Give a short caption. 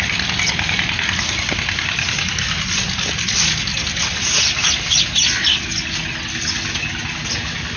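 Rural outdoor ambience.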